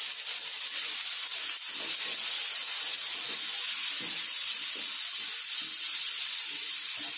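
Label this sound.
frying food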